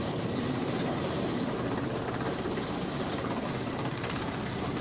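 Mi-17-type military transport helicopter flying low overhead: a loud, steady rotor chop over the whine of its engines.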